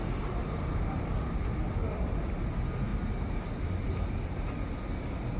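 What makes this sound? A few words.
train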